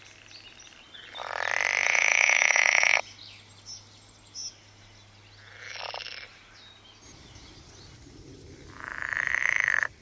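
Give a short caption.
Male green frogs (Pelophylax water frogs) calling.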